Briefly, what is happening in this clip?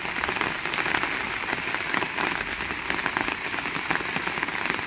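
Heavy rain falling steadily, a dense patter of countless drops hitting surfaces.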